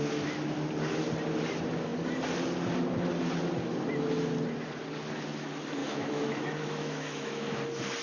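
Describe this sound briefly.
Motorboat engine running under way, with water rushing and splashing against the hull.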